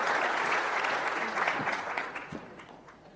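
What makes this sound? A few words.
audience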